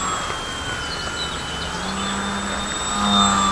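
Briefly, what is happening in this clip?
Small electric RC aerobatic plane's Hyperion 1500 Kv motor and 8×3.8 slow-fly propeller buzzing faintly in the air.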